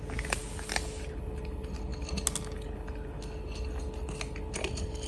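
A cat crunching dry kibble from a plate, in irregular sharp crunches with a few louder ones about half a second in and partway through, over a faint steady hum.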